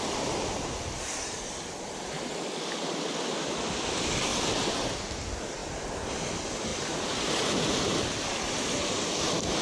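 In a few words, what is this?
ocean surf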